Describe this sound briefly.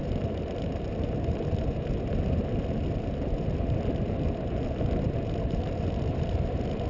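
Kite buggy rolling fast over firm beach sand: a loud, steady, low rumble of wind buffeting the buggy-mounted camera's microphone together with the wide tyres running on the sand.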